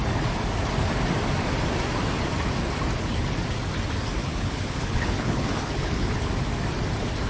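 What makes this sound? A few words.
rain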